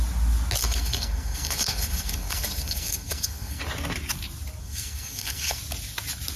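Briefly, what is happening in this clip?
Room 25 game cards being handled: cards flicked through and slid against each other and laid down on the cardboard game board, with many small clicks and rustles.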